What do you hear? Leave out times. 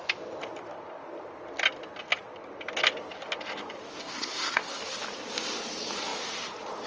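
Scattered clicks, knocks and short scrapes of hands handling an e-bike at its down-tube battery pack, plastic and metal parts knocking and sliding against the frame.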